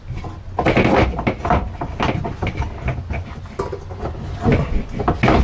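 Knocks, clicks and rustling from hands working inside an open wooden cabinet bay, handling and routing wiring. There is a cluster of louder knocks about a second in and another near the end.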